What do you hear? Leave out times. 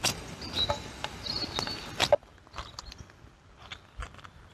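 A knife cutting through a raw onion held in the hand.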